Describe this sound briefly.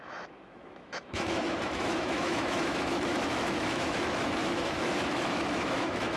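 Building implosion: an old refrigeration building collapsing after its demolition charges fire.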